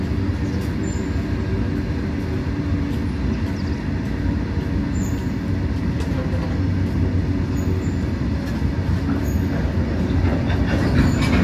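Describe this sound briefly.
Freight train of tank wagons rolling past, a steady rumble of steel wheels on the rails.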